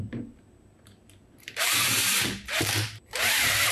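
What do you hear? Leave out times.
A power tool running in short bursts with sharp starts and stops.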